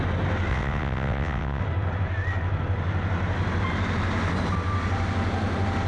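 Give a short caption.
Steady rush and low, fast-pulsing rumble of airflow and vibration on a keychain camera riding the cockpit of a Phoenix 2000 RC glider in flight.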